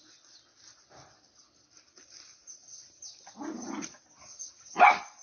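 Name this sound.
dog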